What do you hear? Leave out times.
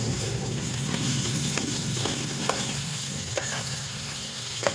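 Pork and chicken wings sizzling on a hot samgyupsal grill pan, a steady frying hiss, with metal tongs clicking and scraping on the pan several times as the meat is turned.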